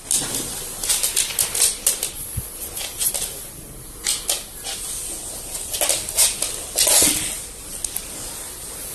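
Close-up rustling and scratching of a Pembroke Welsh Corgi's fur right against the microphone: irregular clusters of short clicks and rustles, the loudest a little after seven seconds in, dying away about eight seconds in.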